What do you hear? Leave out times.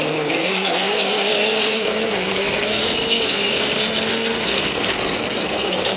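Kart engine running hard on track, its pitch climbing and falling with the throttle.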